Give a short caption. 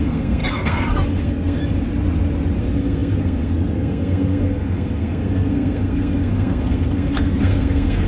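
Cat 320D hydraulic excavator's diesel engine running steadily under load, heard from inside the cab, with a few short knocks and clatters as the bucket works through rubble.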